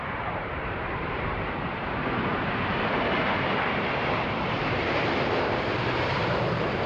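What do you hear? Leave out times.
Airbus A350-941's turbofan engines on final approach: a jet roar that grows louder as the airliner passes low overhead.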